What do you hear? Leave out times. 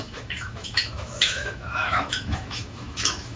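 Two people eating ginseng chicken soup (samgyetang): chewing and mouth noises, with metal spoons clicking against ceramic bowls several times.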